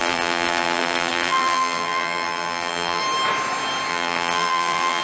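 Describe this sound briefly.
CNC router with a 12 kW spindle cutting solid wood: a steady high whine over a rasping cutting noise.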